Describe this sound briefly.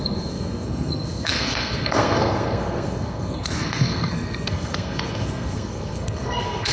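Jai-alai ball (pelota) striking the walls and floor of the court during a rally: a series of sharp, echoing cracks.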